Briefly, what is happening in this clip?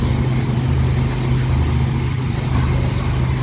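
Strong wind blowing through leafy trees, the leaves rustling, with a steady low rumble of wind on the microphone.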